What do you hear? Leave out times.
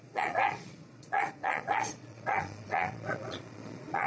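Dog barking repeatedly in quick runs of short barks while play-wrestling with a young monkey.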